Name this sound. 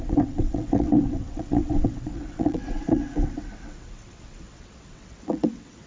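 engine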